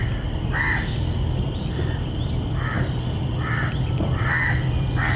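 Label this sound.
bird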